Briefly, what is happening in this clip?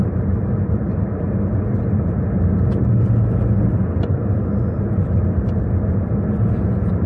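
Car on the move heard from inside the cabin.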